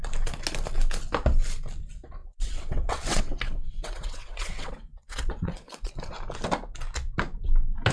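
Foil-wrapped trading card packs and their cardboard hobby box being handled and set down in stacks on a table: crinkling foil with irregular taps and clicks.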